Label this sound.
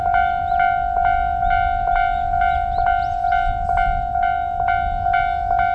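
level crossing bell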